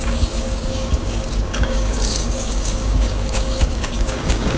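Salt being sprinkled over sliced vegetables layered in a pan: faint scattered ticks and brief soft hiss over quiet room tone, with a faint steady hum underneath.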